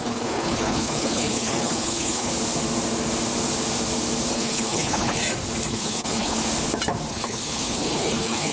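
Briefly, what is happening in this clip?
Hydraulic plastic injection molding machine running: a steady pump hum and hiss.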